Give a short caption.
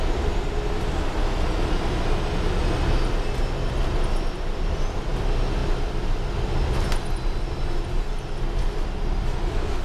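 Interior sound of a 2015 Gillig Advantage transit bus under way: the engine and drivetrain running steadily over a constant hum of road noise.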